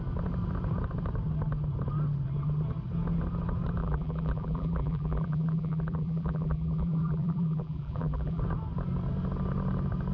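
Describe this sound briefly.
Side-by-side off-road vehicle's engine running under way on a rough dirt trail, a steady drone whose pitch steps up and down several times as the throttle changes, over constant rattling and knocking from the bumpy ground.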